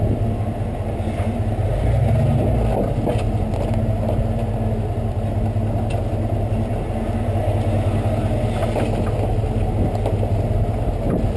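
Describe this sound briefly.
1992 Ford F150's V8 engine running as the truck crawls along a rough trail.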